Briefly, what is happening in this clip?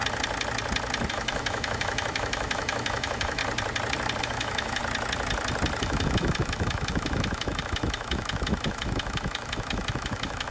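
Mercedes Sprinter five-cylinder diesel engine idling with a steady rapid knock, heard close up in the engine bay, while injector number 2 is unplugged.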